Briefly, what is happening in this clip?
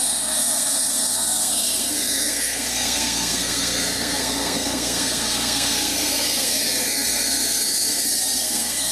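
Engine-driven walk-behind concrete floor saw running steadily, its water-fed blade cutting an expansion joint into a fresh concrete slab.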